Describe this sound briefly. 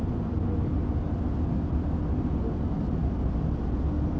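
Orion VII NG hybrid bus, a Cummins ISB diesel with BAE Systems HybriDrive, running on its route: a steady low drone with faint humming tones that shift up and down in pitch now and then.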